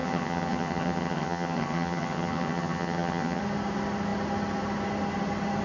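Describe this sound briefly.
Steady electrical hum with a few constant tones over a light hiss, from the running DIY metal laser powder-bed 3D printer and its equipment.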